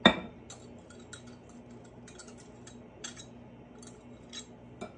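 A glass measuring cup clinks sharply once against the rim of a glass mixing bowl, followed by a few light taps and clicks as chopped rhubarb is tipped into the custard. A faint low hum runs underneath.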